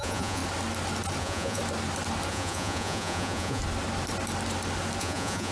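Knitting needles clicking together faintly and irregularly as stitches are purled, a few light ticks a second.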